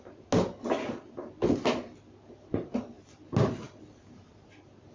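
Plastic scoop knocking and scraping against a plastic cage tray as used rabbit litter is shovelled together, a series of sharp knocks and scrapes with quieter rustling between them.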